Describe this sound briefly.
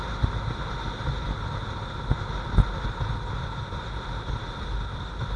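Motorcycle on the move at road speed: steady wind rumble on a helmet-mounted microphone over the bike's engine running steadily.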